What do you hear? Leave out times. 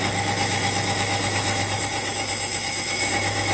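Vertical milling machine running a 1.25-inch annular cutter into a clamped part, with a steady motor and spindle hum and cutting noise.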